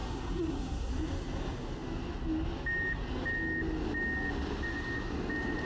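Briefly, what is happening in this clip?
Wheel loader's diesel engine working hard as it pushes gravel up the stockpile, its pitch rising and falling.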